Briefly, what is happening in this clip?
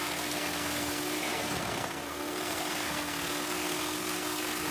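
Cat 299D3 compact track loader's diesel engine working under load while its hydraulic forestry drum mulcher spins and grinds through a standing tree and brush, chipping the wood.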